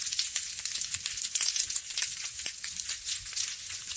Kalk Bay Harbour, South Africa - Snapping Shrimps
Snapping Shrimps recorded using a Brodan Hydrophone to a Zoom H2n